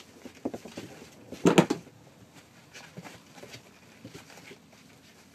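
Month-old rough collie puppies scampering and scuffling on paper pet sheets: light pattering and rustling of small paws, with a brief louder clatter about one and a half seconds in.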